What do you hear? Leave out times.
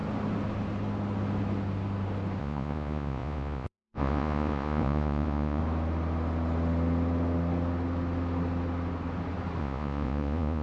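VW Golf Mk1's 1.8 16V four-cylinder on twin Weber carburettors, with a Supersprint exhaust, running at a steady cruise: an even drone whose pitch drifts a little up and down.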